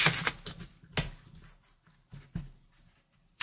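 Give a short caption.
Cardboard jersey boxes being handled and shifted on a tabletop by gloved hands.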